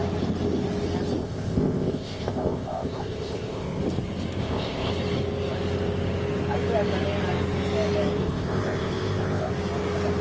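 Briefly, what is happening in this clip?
Tour boat's engine running steadily, a constant drone of unchanging pitch, heard from on board.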